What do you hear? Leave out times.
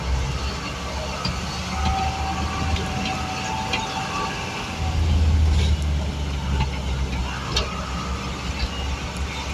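A vehicle driving slowly on a rough road, heard from inside the cab.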